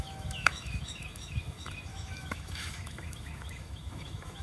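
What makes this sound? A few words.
spoon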